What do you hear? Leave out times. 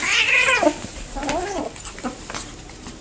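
Kitten meowing faintly.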